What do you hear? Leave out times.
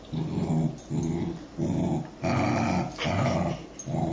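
Dog's low, contented growl while being petted, her version of purring.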